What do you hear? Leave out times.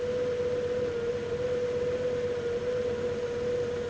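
Lamborghini V12 marine engine idling steadily while its carburettors are adjusted, a steady tone running through the engine sound.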